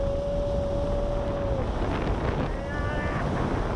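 Loud, steady wind noise buffeting the microphone in skydiving freefall. A long held yell rides over it for the first couple of seconds, and a shorter one comes about three seconds in.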